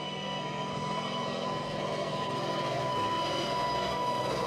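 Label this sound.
helicopter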